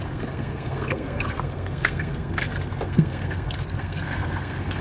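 Scattered faint drips and small ticks of water in a small fishing boat, over a steady low hum.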